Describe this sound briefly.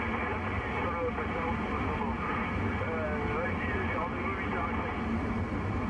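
President Lincoln II+ CB radio on channel 19 AM receiving a weak, noisy transmission: steady hiss with a voice buried too deep to follow.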